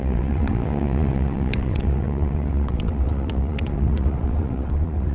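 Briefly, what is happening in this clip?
Steady low background rumble.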